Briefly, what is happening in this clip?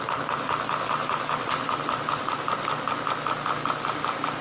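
Homemade battery-powered electric motor running.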